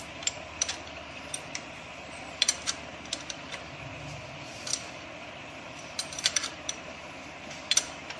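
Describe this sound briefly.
Hand tools working on a motorcycle's gearbox shift linkage and kick-start lever.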